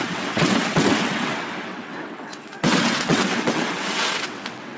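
Aerial firework shells bursting with sharp bangs, each followed by dense crackling. One bang comes right at the start, two more follow within the first second, and a second loud burst comes about three seconds in.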